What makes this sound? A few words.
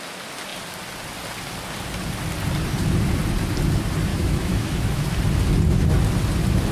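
rain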